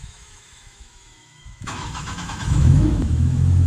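Boom lift's engine cranking about two seconds in, catching within a second and settling into a steady idle: the first start after its fuel tank and fuel hoses were replaced.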